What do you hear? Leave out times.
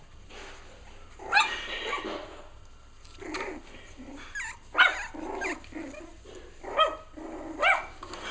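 Cavalier King Charles Spaniel puppies barking and yipping at play, with some growling: many short, high calls at irregular intervals.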